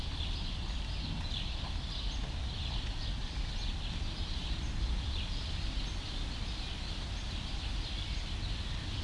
Tiergarten, Berlin, Germany - caged owls
not so near to the cage with several owls, but close enough to hear sad voices of caged birds